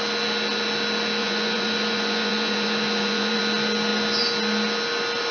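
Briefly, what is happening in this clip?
Trim router on a LowRider v3 CNC running at its lowest speed dial setting, cutting MDF with a single-flute upcut bit, with the dust-collection vacuum running on the hose. A steady whine with a higher whistle over it, and a lower hum that drops in and out as the machine moves.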